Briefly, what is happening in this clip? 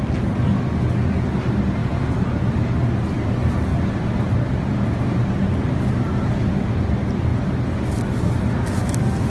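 Steady low hum of supermarket background noise.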